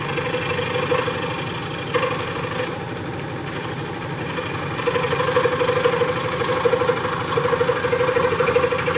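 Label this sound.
scroll saw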